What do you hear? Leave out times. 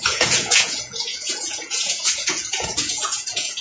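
Rain falling and dripping, an irregular patter of drops and spatters over a steady hiss.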